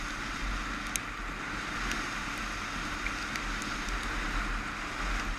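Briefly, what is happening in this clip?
Motorcycle cruising at steady speed on a gravel road, its engine running evenly under wind noise on the camera microphone, with a few faint sharp ticks.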